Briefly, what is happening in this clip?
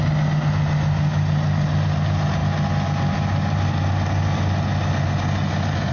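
New Holland 2100 self-propelled forage harvester running steadily while chopping sorghum, its diesel engine and chopping gear at work.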